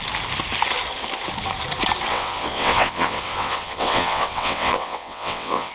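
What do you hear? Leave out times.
Mountain bike riding fast over a leaf-covered, rocky singletrack: tyres rolling through dry leaves under a low rumble, with frequent irregular clicks, knocks and rattles as the bike jolts over roots and rocks.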